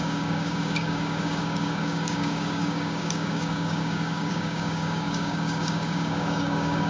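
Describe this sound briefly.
A steady mechanical hum, like a fan or motor.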